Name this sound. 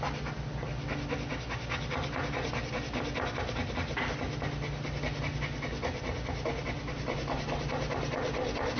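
colored pencil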